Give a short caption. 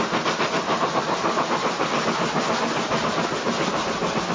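Steam tank locomotive working hard, its exhaust coming in a fast, even run of beats, heard from an open carriage window just behind it.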